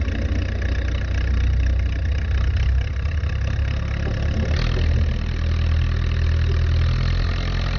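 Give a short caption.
A 1979 Allis-Chalmers 715B backhoe's diesel engine runs steadily while its front loader bucket pushes snow.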